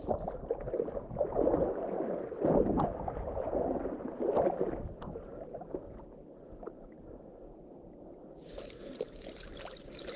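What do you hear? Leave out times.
River water gurgling, sloshing and splashing as a waterlogged kayak seat is handled and hauled through shallow water, in uneven surges.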